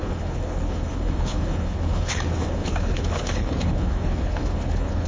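Scattered sharp clicks and light ticks from hands working the back pulling-wheel handle and fittings of a liquid packing machine, over a steady low hum. The loudest cluster of clicks comes about halfway through, followed by a quick run of lighter ticks.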